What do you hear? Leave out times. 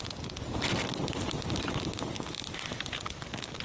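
Small kindling fire of dry twigs and dead leaves crackling as it catches, with many sharp, irregular crackles.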